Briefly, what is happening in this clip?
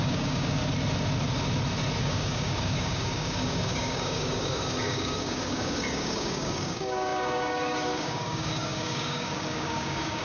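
Diesel freight train running with a steady low rumble, sounding two short horn blasts.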